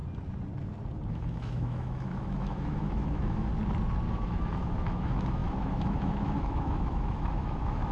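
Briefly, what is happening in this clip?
Fat-tire e-bike riding along a paved trail: steady tyre and drivetrain hum with wind rumble on the microphone.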